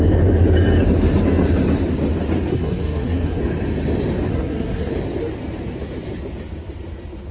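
CSX freight train rolling past, its hoppers and boxcars clattering over the rail, with a steady low rumble underneath. The sound is loudest about half a second in and fades steadily as the train moves away.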